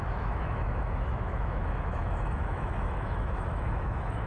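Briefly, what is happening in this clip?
Small electric RC warbird (FMS Zero 800mm) on its landing approach, its motor a faint whine that rises and falls with the throttle, under a steady low rumble of wind on the microphone.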